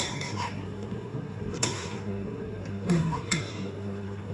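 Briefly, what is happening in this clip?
A metal spoon clinking and scraping against ceramic bowls and plates while eating. There are about ten light, scattered clicks over a faint, steady low hum.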